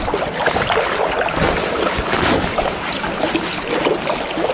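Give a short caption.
River water lapping and splashing close by, with scattered soft rustles and taps.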